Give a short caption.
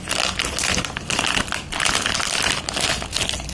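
Plastic packaging crinkling as a mask pouch is handled and opened and its contents, the mask and filters in a plastic sleeve, are pulled out.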